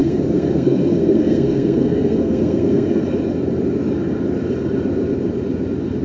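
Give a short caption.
Loaded coal trains climbing a grade at slow speed: a steady low rumble of heavy hopper cars rolling on the rails, with the hum of diesel locomotives working, gradually fading.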